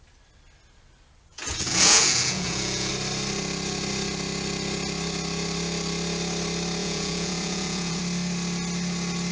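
Icebear Champion CT70 clone's single-cylinder four-stroke engine, just bored out to 141cc with a race head and VM26 carburetor, catching about one and a half seconds in with a brief rev and then idling steadily. It is the first start since the big-bore rebuild, with the carburetor not yet adjusted.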